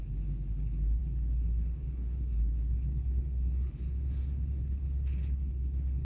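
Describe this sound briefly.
A steady low rumble.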